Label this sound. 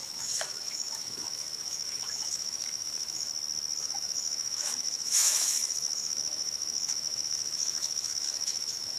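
cricket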